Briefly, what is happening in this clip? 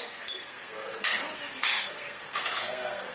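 Metal utensils clinking against a small sauce pot and plates: several sharp clinks, some ringing briefly.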